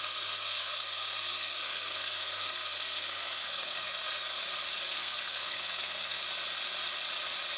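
Countertop blender with a glass jar running at a steady high speed, grinding small triboluminescent crystals into fine powder: a loud, even whirring hiss with a faint low motor hum. It comes in suddenly at full speed just after the start.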